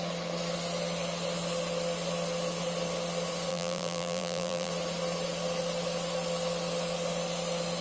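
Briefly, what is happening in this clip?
500 W 48 V DC CNC spindle motor running steadily at full speed, about 12,000 rpm, a steady hum with the rush of its cooling fan.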